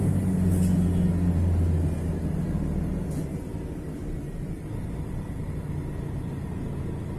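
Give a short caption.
Mercedes-Benz OM 457 LA inline-six diesel of an articulated BRT bus running.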